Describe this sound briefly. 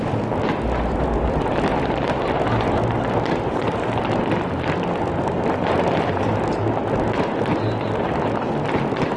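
Fireworks display: a rapid, irregular run of pops, cracks and bangs from bursting aerial shells over a continuous din.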